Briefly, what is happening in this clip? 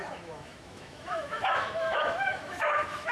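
A border collie barking repeatedly as it runs an agility course.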